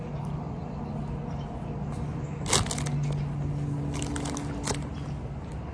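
A steady low hum runs throughout, broken by a sharp click about three seconds in and a few more crackles and clicks about a second later, from a pastry and a foam coffee cup being handled.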